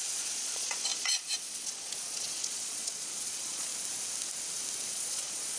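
Food frying in a pan: a steady sizzle, with a few light clicks about a second in as a spoon touches the plate.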